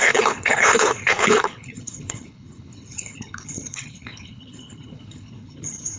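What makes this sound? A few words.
stirring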